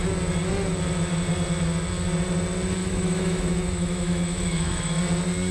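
DJI Phantom quadcopter's four motors and propellers buzzing steadily as it hovers low, picked up close by the GoPro Hero 4 mounted on it, with small wavers in pitch as the motors adjust.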